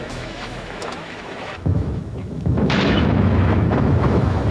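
Artillery fire: a deep boom about one and a half seconds in, then a louder, sharper one about a second later, followed by continuous heavy rumbling.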